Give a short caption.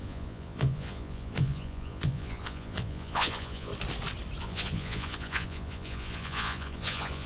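A knife chopping into grassy turf.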